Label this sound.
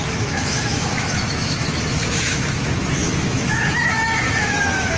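rooster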